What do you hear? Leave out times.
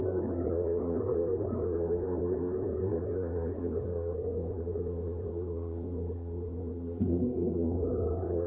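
A 70 cm Tibetan gong played with a soft mallet, ringing on in a long sustained wash of many overtones.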